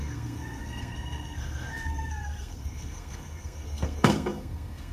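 A rooster crowing, one drawn-out call of about two seconds, then a single sharp knock about four seconds in.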